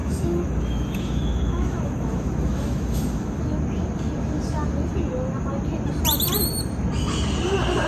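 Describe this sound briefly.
Tropical forest ambience: a steady high-pitched insect drone over a low rumble.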